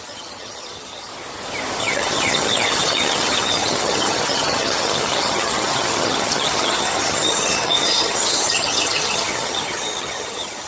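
Outdoor ambience: small birds chirping over a steady rushing noise that swells about one and a half seconds in, then fades out at the end.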